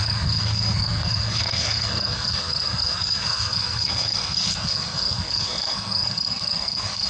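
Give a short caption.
A cricket chirping steadily: a high-pitched, rapidly pulsing chirp that keeps going without a break.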